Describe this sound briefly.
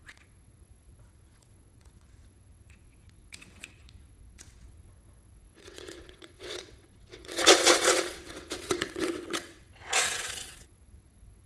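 Small plastic beads being shaken out of their packet onto slime.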